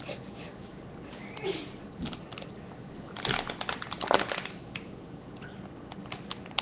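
Empty Capri Sun foil drink pouch crinkling as it is squeezed in the hands and sucked on through its straw, with denser bursts of crackling about three and a half and four and a half seconds in.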